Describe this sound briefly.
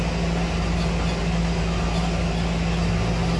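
Steady mechanical hum: one constant low tone over an even hiss that does not change.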